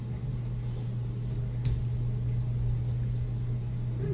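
A steady low hum with a low rumble beneath it, and a faint click about two seconds in.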